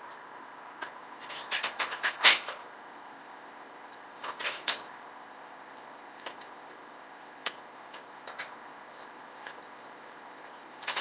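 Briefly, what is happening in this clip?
Metal clinks and clacks as a stainless-steel insert plate and burner unit are set into a Snow Peak IGT Slim table's metal frame. The knocks come in short irregular clusters.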